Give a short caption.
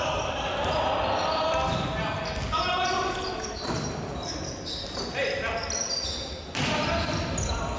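Basketball game in a large gym: the ball bouncing on the hardwood court and players' voices calling out, echoing in the hall.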